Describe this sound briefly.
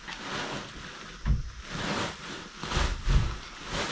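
A sack rustling as dry soil is shaken and poured out of it onto a heap, in repeated surges of rushing, scraping noise with a few dull thumps.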